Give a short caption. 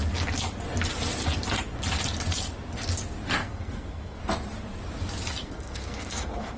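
Wet squelching of a hand kneading raw minced chicken mixed with chopped vegetables and a little water.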